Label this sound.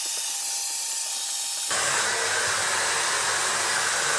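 blown air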